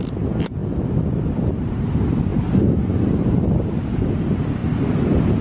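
Wind buffeting the camera microphone in a dense, steady rumble, with ocean surf underneath. Two short sharp snaps in the first second.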